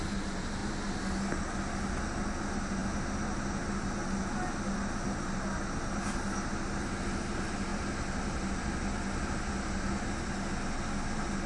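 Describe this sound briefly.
Scania Omnicity single-deck bus idling at a standstill, heard from inside the cabin: a steady low engine hum and rumble.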